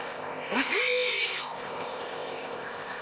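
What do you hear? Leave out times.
Chainsaw in a sped-up recording, revving up and falling back in about nine short bursts and idling in between.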